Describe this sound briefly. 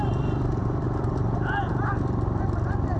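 A pack of motorcycles running slowly together in a steady drone, with men shouting and calling over it and a bullock pair's hooves clattering on the asphalt.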